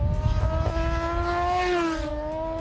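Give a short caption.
Rotary-engined racing motorcycle accelerating on a track.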